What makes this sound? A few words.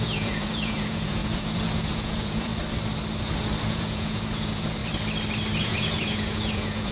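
cricket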